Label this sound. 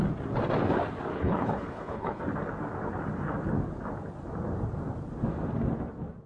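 thunderstorm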